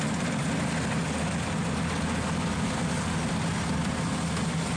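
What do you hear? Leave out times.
Kubota rice combine harvester running steadily while cutting and threshing ripe rice, a low engine hum under a dense machine clatter. Strong wind buffets the microphone.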